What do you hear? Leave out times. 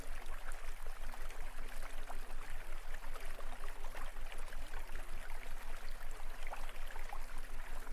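Subliminal audio track.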